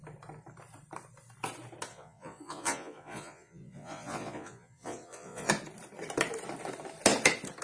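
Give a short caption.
Irregular plastic clicks, taps and scrapes, with cardboard rustling, as a toy RC helicopter is worked loose by hand from its cardboard box insert.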